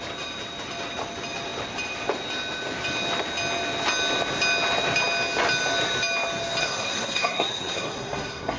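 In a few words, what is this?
steam train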